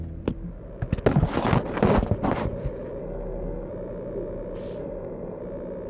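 A quick run of about ten sharp knocks and clacks over two seconds, handling noise from a phone being moved and set in place beside an acoustic guitar. After that only a steady low hum remains.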